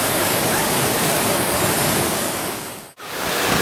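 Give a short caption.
Steady rush of white-water river rapids below a waterfall.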